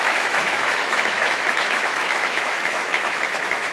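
A large audience applauding steadily, a dense sound of many hands clapping.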